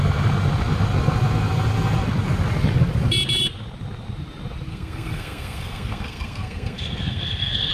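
Road noise from a moving motorcycle: wind and engine rumble, with a short vehicle horn toot about three and a half seconds in. The noise then drops lower, and a high horn tone sounds near the end.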